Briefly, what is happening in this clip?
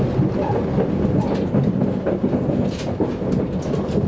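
Kintetsu commuter train heard from inside the carriage while running: a steady rumble with a constant hum, and scattered clicks as the wheels pass over rail joints.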